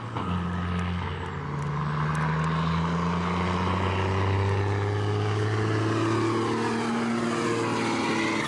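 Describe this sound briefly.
Big-rig semi-truck diesel engines under full throttle in a drag race. The engine note climbs through each gear and drops at every shift, with more than one engine heard at once.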